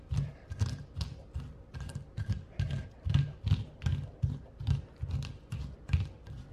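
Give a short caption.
Stone pestle grinding and crushing cashew nuts with fried chilli paste in a volcanic-stone mortar (cobek and ulekan).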